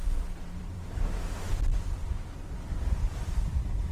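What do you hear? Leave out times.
Heavy wind buffeting the microphone over the rush of waves and wake as an outboard-powered center-console boat runs through rough water.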